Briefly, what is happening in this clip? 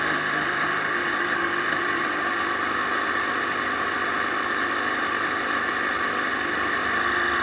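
Motorcycle engine running steadily while riding, mixed with wind and tyre noise on a wet road.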